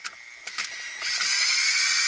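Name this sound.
screwdriver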